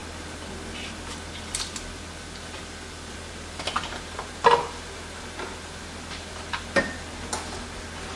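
A few light knocks and taps as onion halves and garlic cloves are set into a pot on top of raw pork, the loudest about halfway through. A faint steady low hum lies underneath.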